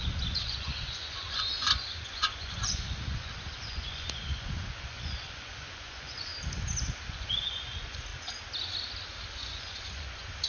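Birds chirping in short calls over a steady low rumble, with a few sharp clicks.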